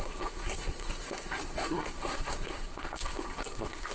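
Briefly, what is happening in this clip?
Close-miked chewing of spicy tteokbokki (rice cakes, glass noodles and clams): a steady run of small mouth clicks and smacks.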